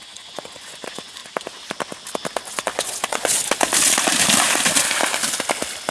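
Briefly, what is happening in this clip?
A horse's hooves splashing and thudding through shallow river water at the sandy edge, a rapid run of hoof strikes.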